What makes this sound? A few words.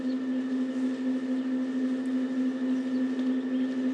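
hum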